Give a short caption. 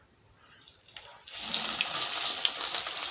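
A breadcrumb-coated bread samosa goes into very hot oil and sizzles.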